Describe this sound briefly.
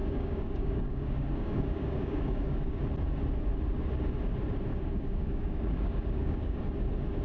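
A Dodge Charger 3.5's 3.5-litre V6 and tyres while driving: a loud, steady rumble of road and engine noise with a steady drone over it.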